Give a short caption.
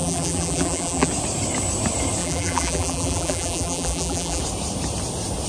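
Steady high-pitched chorus of insects, a continuous shrill drone with a fine pulsing texture, over low background noise.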